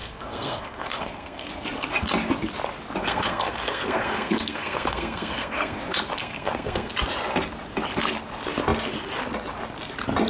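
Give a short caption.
Close-miked eating: chewing, lip smacks and crunching, with frequent sharp, irregular mouth clicks.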